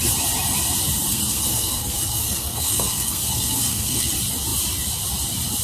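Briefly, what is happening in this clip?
Steady outdoor woodland ambience: an even high hiss over a low rumble, with a few faint rustles.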